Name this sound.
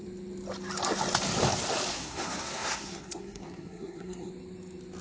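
fish splash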